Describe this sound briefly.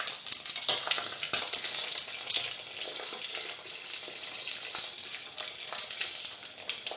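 Dried pig ear deep-frying in hot oil as it turns into pork crackling: steady sizzling peppered with sharp crackles and pops.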